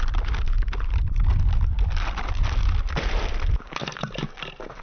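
Crackling, crinkling handling of a bag of firewood and kindling at a fire pit, full of sharp snaps, over a low rumble. It drops off about four seconds in to a few scattered clicks.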